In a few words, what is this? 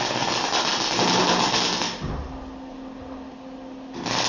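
arc welder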